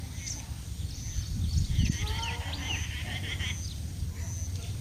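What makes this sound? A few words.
farm animal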